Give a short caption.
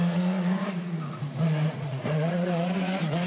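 Racing car engine revving hard through a slalom course, its pitch rising and falling over and over as the throttle is lifted and reapplied.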